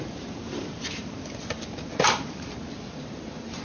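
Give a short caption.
Small hinged metal candy tins opened with sharp clicks. Plastic-wrapped gummy packets crinkle and rattle as they are shaken out onto a plastic plate.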